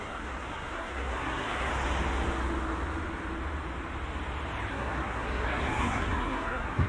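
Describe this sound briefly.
City street traffic: cars passing one after another, their tyre noise swelling and fading several times over a steady low rumble.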